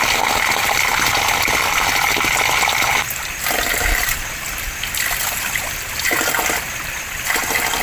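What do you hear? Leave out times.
Water trickling and running over rocks in a small mountain stream, a steady splashing hiss that changes abruptly a few times.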